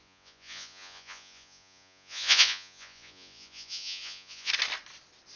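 A series of dry rustles and scrapes, like something being handled near the microphone, loudest about two seconds in and again about four and a half seconds in.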